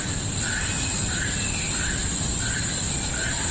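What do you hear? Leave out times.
Tropical rainforest ambience: a steady high-pitched drone of insects.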